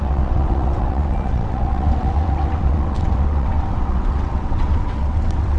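Steady low rumble of outdoor background noise, with a faint steady hum and a few light clicks.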